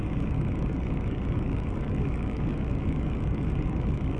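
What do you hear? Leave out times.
A car driving, its engine and tyre noise a steady low drone with no impact or crash.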